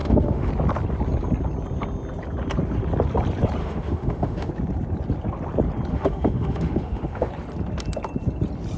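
Wind buffeting the microphone, a steady low rumble, with scattered light clicks and knocks throughout.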